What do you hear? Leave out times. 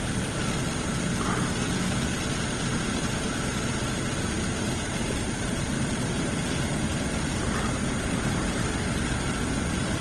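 Steady hiss of heavy rain with a low engine drone from a light propeller aircraft arriving. The sound holds even, with no sudden events.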